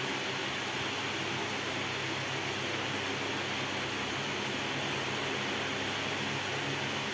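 Steady hum of ship's machinery and ventilation: an even hiss with a low drone underneath, unchanging.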